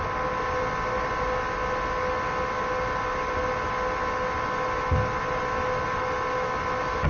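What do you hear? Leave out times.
Steady electrical hum made of several pitched tones.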